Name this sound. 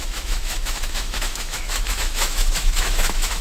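leaves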